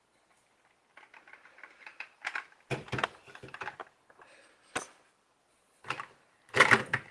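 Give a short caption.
Hard plastic toy parts clicking and rattling in about five separate bouts: Progrise Keys being handled and snapped into the slots of a plastic DX Progrise Key Connector holder.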